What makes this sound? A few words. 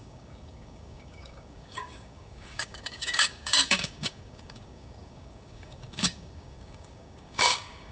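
clicks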